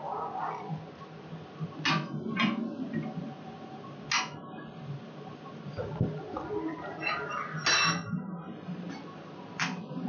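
A handful of separate, irregularly spaced metallic strikes and clinks: hammer taps on a steel bar being straightened on an anvil, the loudest near the end.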